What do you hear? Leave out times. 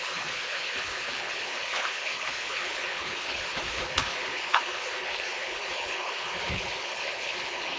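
Steady hiss of rain falling outside, with a few sharp clicks.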